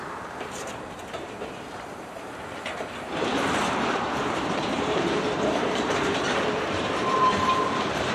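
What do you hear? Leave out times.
Freight train cars rolling past on the rails.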